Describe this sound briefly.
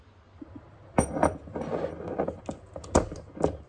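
Small hard objects being handled.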